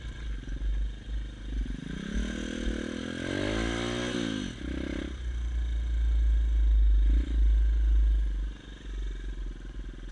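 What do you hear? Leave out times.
Xmotos XB33 140cc pit bike's single-cylinder engine revving up and down while being ridden over a rough track, its pitch rising and falling again and again.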